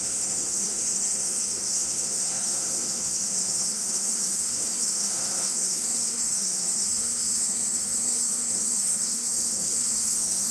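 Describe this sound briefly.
Loud, steady high-pitched insect chorus of crickets or cicadas.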